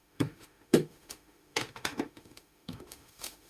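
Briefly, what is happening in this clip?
Small VersaMark ink pad dabbed again and again onto a plastic stencil over a card tag.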